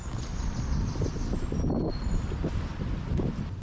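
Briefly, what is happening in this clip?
Wind rumbling on the microphone with footsteps on a paved bridge deck.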